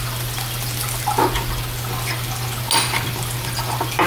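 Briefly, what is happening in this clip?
A handful of small, sharp metallic clicks and clinks from handling a steel wristwatch and its parts.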